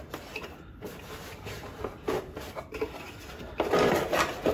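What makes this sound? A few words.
engine shroud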